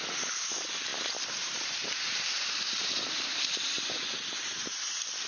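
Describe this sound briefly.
Steady hiss of wind across open lake ice, with irregular soft crunches of footsteps in snow.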